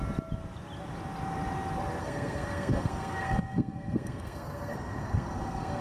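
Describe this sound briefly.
A train running through a railway station: steady rumble with many sharp metallic knocks of wheels over the track.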